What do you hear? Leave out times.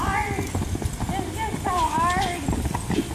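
Hoofbeats of a horse trotting on a lunge line in sand.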